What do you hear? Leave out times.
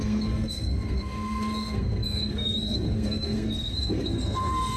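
Loaded freight gondola cars rolling past, their steel wheels squealing against the rail.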